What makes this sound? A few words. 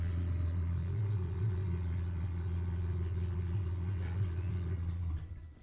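car engine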